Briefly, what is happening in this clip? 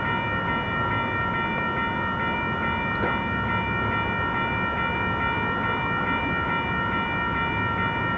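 Railroad crossing warning bell ringing steadily.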